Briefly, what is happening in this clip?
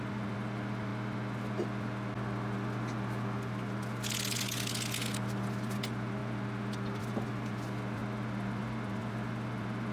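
Small electric motor of a tumbler cup turner humming steadily as it turns the cup.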